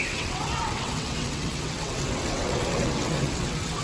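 Rain pouring down steadily on palm leaves, lawn and pavement, an even hiss.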